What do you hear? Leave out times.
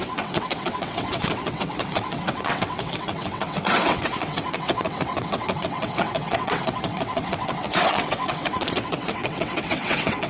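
HP Ink Tank 319 inkjet printer printing on heavy card stock: a steady rapid mechanical chatter from the moving print mechanism.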